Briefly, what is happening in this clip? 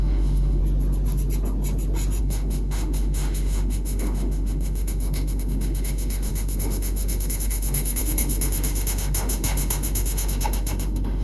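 Felt-tip marker scratching on paper in quick back-and-forth colouring strokes.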